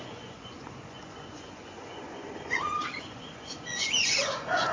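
Baby monkey giving short, high, rising squeaks, two about three and four seconds in, then a longer wavering call near the end.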